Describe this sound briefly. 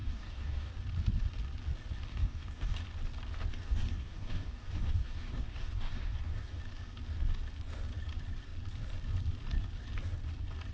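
Wind rumbling on the microphone of a moving mountain bike, over a constant patter of small crackles and rattles from the tyres and bike rolling over a rough dirt-and-gravel track.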